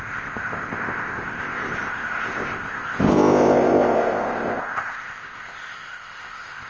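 Air rushing over the microphone of a paraglider's onboard camera during a turn, swelling to a loud gust about three seconds in and then easing off.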